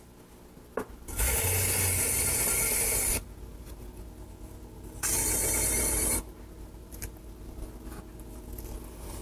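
Wooden tool scraping excess clay from the base of a pot on a turning potter's wheel, in three passes: a brief one at the start, a longer one of about two seconds, and a shorter one a few seconds later, with quiet gaps between. A single sharp click comes between the first two.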